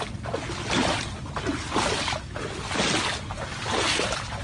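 Floodwater sloshing and swishing with each stride as a person wades through it, about one stride a second.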